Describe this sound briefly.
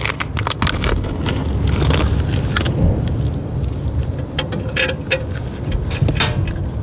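Metal parts of a furnace inducer-motor assembly being handled: scattered clinks, knocks and scrapes at irregular intervals.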